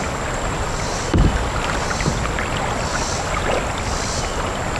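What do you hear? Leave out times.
River water rippling and washing around a Wilderness Systems Tarpon 100 sit-on-top kayak moving down a shallow riffle.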